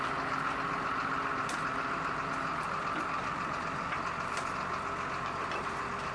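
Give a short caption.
Case CX350C hydraulic excavator's diesel engine idling steadily.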